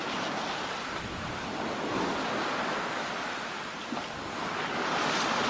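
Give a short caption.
Sea rushing and splashing along the hull of a sailing yacht under way, with wind buffeting the microphone.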